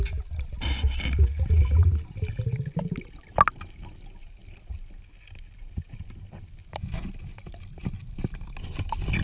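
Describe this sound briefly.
Muffled underwater sound of water gurgling and sloshing around a diver, with irregular sharp knocks as a gloved hand works into a rock crevice after a lobster.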